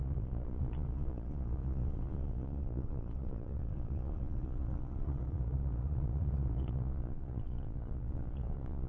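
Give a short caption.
Honda Rebel 1100 DCT's parallel-twin engine running at a steady cruise.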